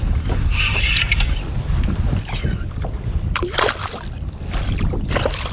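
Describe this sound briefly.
Kayak at sea.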